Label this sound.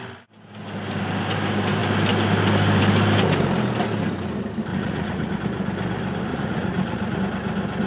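tractor engine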